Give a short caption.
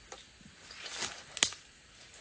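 Machete blade chopping at a thin wooden pole while trimming it, dozens of sharp strikes at an uneven pace.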